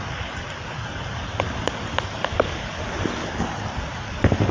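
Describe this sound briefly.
Heavy rain falling as a faint, steady hiss.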